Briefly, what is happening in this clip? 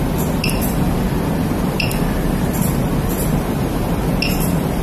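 Veterinary ECG machine's key beeps.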